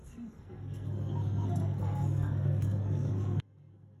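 A steady low hum with faint voices behind it. It swells in about a second in and cuts off abruptly near the end.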